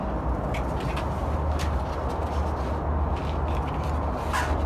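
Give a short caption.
Abrasive belt being swapped on a belt grinder: three short sharp clicks and knocks of the belt and grinder parts being handled.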